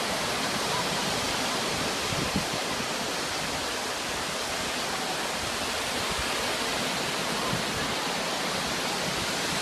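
Steady rush of ocean surf breaking on the beach, with a few brief low thumps.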